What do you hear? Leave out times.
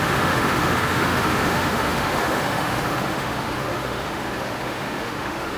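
Hino J08C inline-six diesel engine of a 1998 Hino Ranger dump truck idling steadily. It fades to a lower level for a while.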